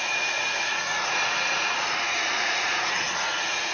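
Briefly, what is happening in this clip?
Small handheld electric blower running steadily with a high motor whine, blowing air over wet alcohol ink on paper to push and dry it.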